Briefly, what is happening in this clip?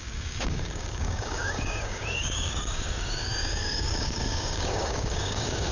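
Electric motor of a radio-controlled short-course truck whining up in pitch again and again with each burst of throttle, over the rumble of its tyres on gravel and paving.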